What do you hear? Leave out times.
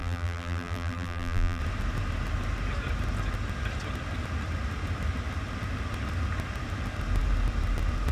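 Steady low rumble of airflow and engines inside the cockpit of a Boeing 747 in flight.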